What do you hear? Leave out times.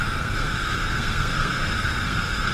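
Flood-swollen river pouring over a weir and churning below it: a steady rushing of water, the river in spate after days of rain.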